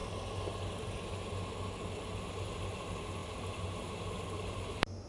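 Sliced onions, tomatoes and green chillies cooking in oil in a pot, a steady bubbling sizzle as the tomatoes soften. A single sharp click about four and a half seconds in, after which the sizzle gives way to a quieter steady hiss.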